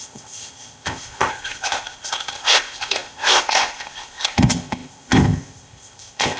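Hand-handling of a new saw chain and chainsaw parts on a work surface: irregular clicks and light rattles, with heavier thunks about four and five seconds in and again near the end.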